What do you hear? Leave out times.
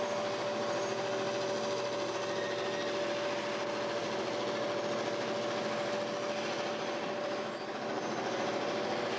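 Train of covered hopper wagons rolling slowly past on yard track: a steady rattle and clatter of wheels on rail.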